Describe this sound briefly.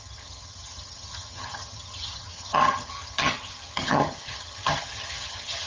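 Wooden spatula stirring and scraping a thick chili-peanut satay paste in a non-stick frying pan, over a faint steady sizzle.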